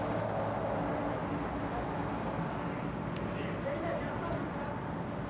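Football players calling out over a steady hiss, with a cricket chirping in a high, even pulse of about five chirps a second.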